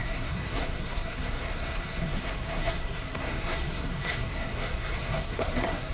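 Light plastic clicks and taps at irregular times as hands handle and fit a white plastic end piece onto a refrigerator dairy compartment, the sharpest click near the end, over a low steady hum.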